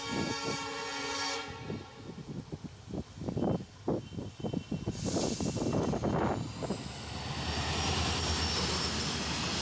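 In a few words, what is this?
train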